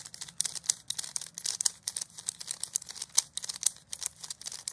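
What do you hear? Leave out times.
A stickerless 3x3 speed cube turned rapidly by hand: fast runs of plastic clicks and clacks as the layers turn, with a couple of brief pauses.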